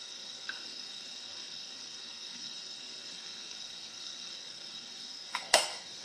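A steady faint hiss, then near the end a sharp glass clink as the glass petri dish lid is set down on the streaked agar plate.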